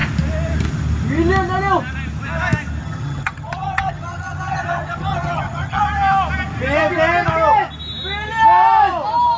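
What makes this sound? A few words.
shouting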